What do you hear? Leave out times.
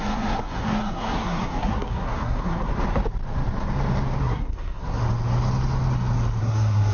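Car engines running and accelerating in traffic, heard from inside a moving car; the low engine note steps up and down in pitch.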